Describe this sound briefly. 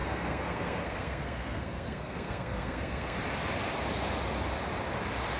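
Small waves washing on the shore, with wind buffeting the microphone as a low rumble.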